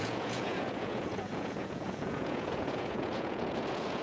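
Steady wind buffeting the microphone at sea, with a boat engine running low underneath.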